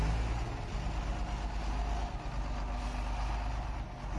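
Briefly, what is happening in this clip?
Heavy truck's diesel engine running, its speed shifting up and down several times.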